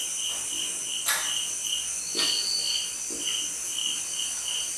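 Insect chirping steadily in the background, a pulsing high note about three times a second. A few short scratches of a marker pen on a whiteboard come through as writing strokes.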